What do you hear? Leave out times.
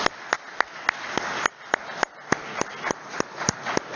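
Applause in a large hall.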